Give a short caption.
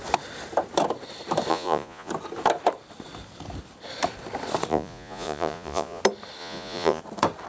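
Socket ratchet clicking in runs as a 13 mm socket on an extension undoes the battery hold-down bolt, with metal scraping against metal.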